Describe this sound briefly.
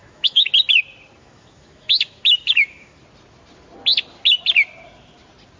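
Red-whiskered bulbul singing: two short single notes.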